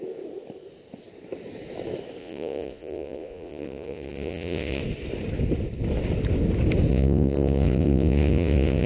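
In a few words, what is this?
wind noise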